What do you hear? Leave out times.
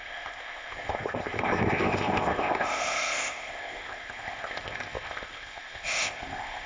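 Scuba diver breathing through a regulator underwater.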